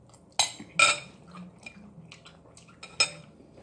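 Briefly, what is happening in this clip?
An eating utensil clinking and scraping against a bowl.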